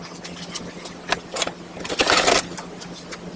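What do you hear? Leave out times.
Small clicks, clinks and rattles of hands handling wires, connectors and tools at an electric scooter's open battery tray. A few louder knocks stand out, and a faint steady low hum runs underneath.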